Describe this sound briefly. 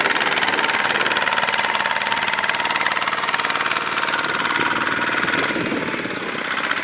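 Single-cylinder diesel engine of a Kubota RT140 two-wheel power tiller running under load as it drags a loaded trailer through sticky paddy mud.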